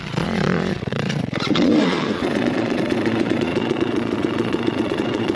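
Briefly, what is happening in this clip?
Dirt bike engine revving up and down under load while climbing a steep hill.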